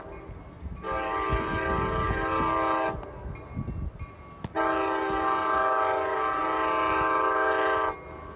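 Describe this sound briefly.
Train air horn sounding three long blasts.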